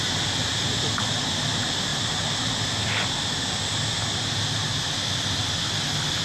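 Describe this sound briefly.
Steady chorus of insects, an even high-pitched drone that does not change, with a few scattered faint clicks.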